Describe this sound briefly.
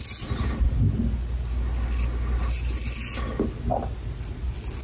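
Straight razor shaving lathered stubble.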